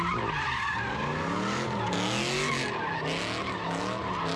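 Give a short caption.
Sedans doing donuts: the engines rev up and down over and over while the rear tyres spin and skid on the pavement, squealing.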